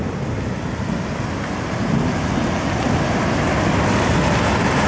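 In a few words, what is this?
thunder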